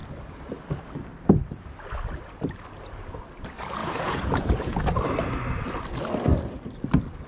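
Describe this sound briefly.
Shallow water splashing and sloshing as a sit-on-top fishing kayak is pushed off from the shore and climbed into, with scattered knocks against its plastic hull.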